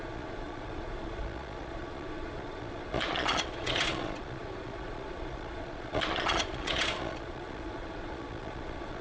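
Carousel slide projector changing slides: two clattering mechanical cycles about three seconds apart, each a pair of clacks, over the steady whir of the running projector.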